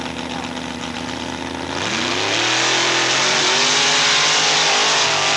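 Off-road race vehicles' engines running at the start line, then about one and a half seconds in revving hard and climbing in pitch as they launch up the hill, held at full throttle with a loud rush of noise.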